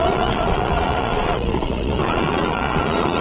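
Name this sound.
RC car motor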